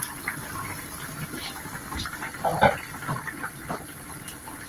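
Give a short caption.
Pot of potato and dried-fish curry simmering on a gas stove, its liquid bubbling with scattered small pops and clicks.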